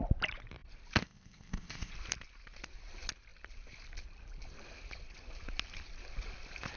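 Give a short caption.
Swimming-pool water sloshing, bubbling and splashing right at a waterproof action camera as it goes under and back above the surface.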